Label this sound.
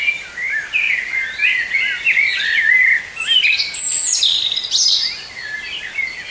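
bird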